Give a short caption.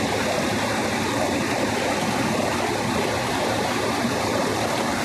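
River running in a steady, even rush of water.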